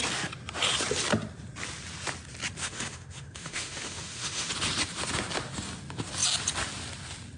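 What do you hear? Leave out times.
Rustling and scattered clicks of packaging being handled and opened.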